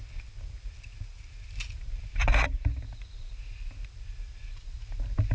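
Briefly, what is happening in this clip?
A hiker's footsteps and scuffs on dirt and rock, over a steady low rumble of handling and wind on the camera microphone.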